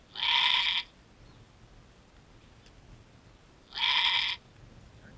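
Doe goat in labour bleating twice, each cry about half a second long and a few seconds apart, as she strains to deliver a kid.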